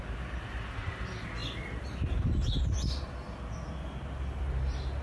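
Birds chirping several times with short high calls, over a low steady rumble, with a few muffled low thumps about two to three seconds in.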